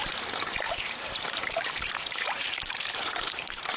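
Rainwater collected off a roof running out of a hose and pouring into a water-filled plastic tub, a steady splashing and trickling with small sharp splashes throughout.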